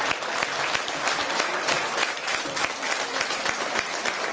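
An audience applauding: steady clapping of many hands.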